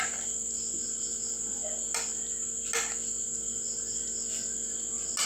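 Four sharp clinks of a utensil on cookware as chopped onion and garlic go into the frying beef, the third the loudest. A steady high-pitched insect trill, like crickets, runs behind.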